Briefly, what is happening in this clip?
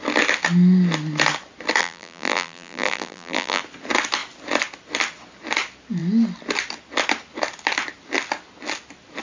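Crunching of a mouthful of uncooked raw rice grains being chewed.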